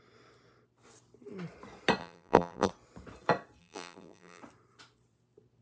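A ceramic plate being grabbed and handled, giving a quick run of sharp clinks and knocks, loudest in the middle.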